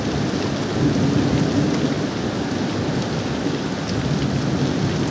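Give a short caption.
Thunderstorm: steady, heavy rain with thunder rumbling in low swells.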